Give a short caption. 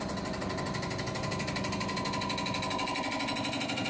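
Block surfacing machine decking a Nissan RB30 cylinder block.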